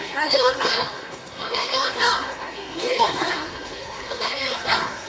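Speech: actors' voices delivering lines in a stage play, picked up through the hanging stage microphones.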